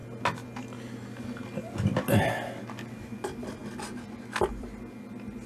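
Handling noise of a circuit board and a desoldering gun: a click a little under half a second in, rubbing and scraping around two seconds in, and a sharp knock about four and a half seconds in, over a faint steady low hum.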